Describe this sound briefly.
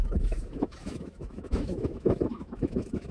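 Cardboard shipping box being opened and handled by hand: flaps scraping and bending, with irregular rustles and knocks.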